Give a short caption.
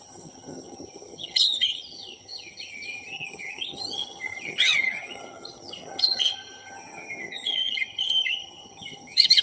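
Black-breasted oriental magpie-robin (kacer dada hitam) singing without a break: a fast, varied run of whistled phrases, chirps and trills.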